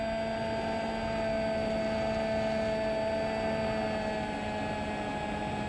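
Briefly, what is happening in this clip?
Electric motor and propeller of a small battery-powered fixed-wing drone, heard from on board: a steady whine of several held tones over wind noise.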